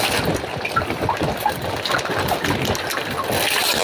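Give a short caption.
Water sloshing and dripping with small clicks and rustles as hands grab wet spiny lobsters out of a netting cage.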